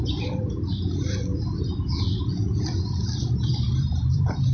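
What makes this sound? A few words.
bird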